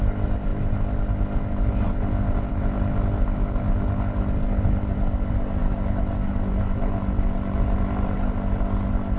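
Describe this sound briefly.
Yamaha XSR155's 155 cc single-cylinder engine running steadily under way, with wind noise on the helmet-mounted microphone.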